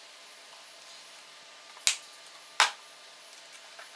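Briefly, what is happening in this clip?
Hands working the plastic air-conditioning case of a Proton Inspira.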